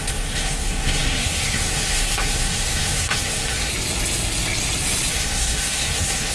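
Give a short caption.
Dry willow firewood burning in a small DIY wood-burning tent stove: a steady hiss with occasional sharp pops and crackles, not excessive.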